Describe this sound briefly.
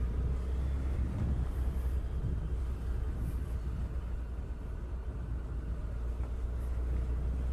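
Motorcycle riding along a rough dirt and gravel road.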